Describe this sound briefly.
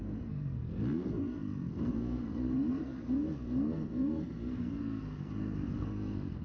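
KTM 350 SX-F's four-stroke single-cylinder engine, heard from on the bike, revving up hard and rolling off again and again as the bike accelerates, shifts and slows around a dirt motocross track.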